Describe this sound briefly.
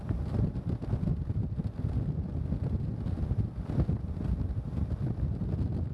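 Wind buffeting an action camera's microphone while riding along a road, a loud, steady low rumble.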